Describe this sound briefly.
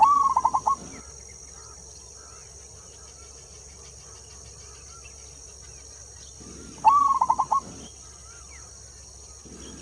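Zebra dove (perkutut) singing.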